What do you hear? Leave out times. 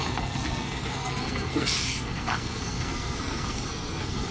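Semi tractor-trailer's diesel engine running low and steady as the rig creeps in reverse.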